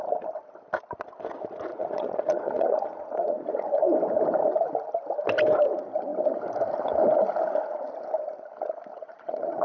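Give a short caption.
Muffled underwater gurgling and bubbling, heard through an action camera's waterproof housing, as a swimmer breathes out bubbles.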